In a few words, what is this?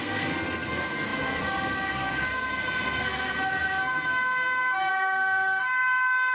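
siren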